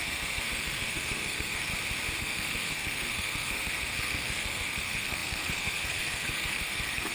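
Steady rush of flowing water from the stream and waterfall, even and unbroken.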